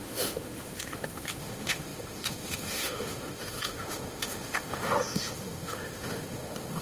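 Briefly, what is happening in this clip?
A person chewing and smacking their lips while eating grilled tire track eel by hand, with many short, irregular clicks and smacks.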